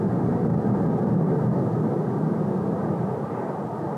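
Saab JAS-39 Gripen fighter jet in a tight high-speed turn, its jet engine noise swelling to a peak about a second in and then slowly fading.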